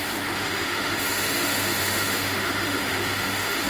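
Jones and Shipman 540 surface grinder running: a steady spindle-motor hum under the hiss of the abrasive wheel grinding a steel vise jaw with flood coolant. The grinding hiss swells and fades as the wheel works down a high spot on the jaw.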